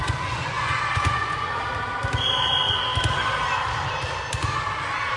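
Volleyballs smacking and bouncing on a hard gym floor, a string of sharp thuds, with a short high whistle blast about two and a half seconds in over the din of children's voices in the hall.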